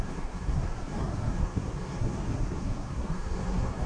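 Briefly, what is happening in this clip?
Ducati Monster motorcycle cruising at highway speed: a steady, loud mix of engine, wind and road noise with no change in pitch.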